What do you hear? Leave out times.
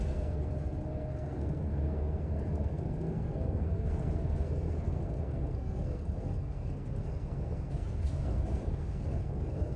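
Scania DSC9 8.9-litre inline six-cylinder turbo diesel of a Scania L94UB bus running on the road, a steady low rumble that swells and eases a little.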